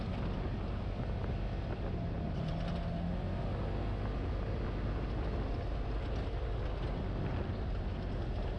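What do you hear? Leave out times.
Polaris General UTV's engine running under way, its revs rising and falling several times.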